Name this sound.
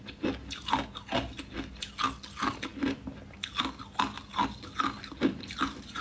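ice chewing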